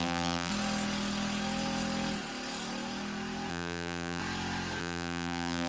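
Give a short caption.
Straight-piped 50cc four-stroke engine running on hydrogen gas: a few short clatters.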